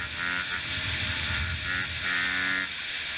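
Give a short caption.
Dirt bike engine heard from the rider's helmet.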